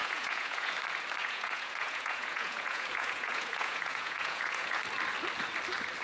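Audience applause: many people clapping steadily together.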